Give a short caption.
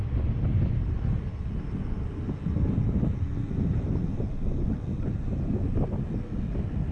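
Steady wind rumble on the microphone and road noise from a mountain bike rolling along a sealed road, heard on the rider's own camera.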